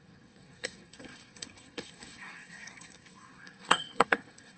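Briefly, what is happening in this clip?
Pestle pounding in a mortar, grinding chili and garlic for a dipping sauce.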